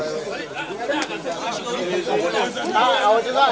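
A crowd of people talking at once: overlapping chatter of many voices, with no single speaker standing out, a little louder near the end.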